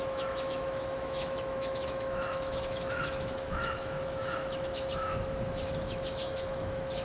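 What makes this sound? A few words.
crow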